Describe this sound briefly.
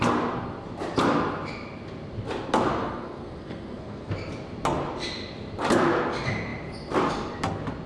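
Squash rally.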